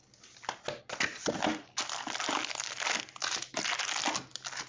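Foil-wrapped Upper Deck 2023-24 Series Two hockey card packs crinkling and rustling as a hand pulls them out of the cardboard box. The sound comes in irregular bursts, starting after a brief pause.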